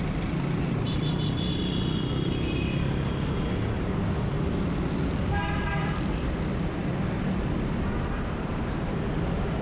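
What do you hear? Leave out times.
A small motorcycle running with steady engine and road noise while riding through city traffic, with surrounding vehicles' horns tooting briefly many times, about a dozen short honks scattered through.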